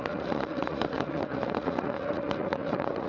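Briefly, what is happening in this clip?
Wind buffeting the microphone of a bike-mounted action camera, with road tyre noise from a road bicycle riding at about 24 mph. A steady hum runs under the crackle.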